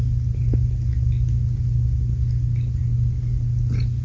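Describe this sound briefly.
A steady low hum throughout, with faint soft rustles and small ticks of newborn kittens squirming and pawing at each other on a fleece blanket.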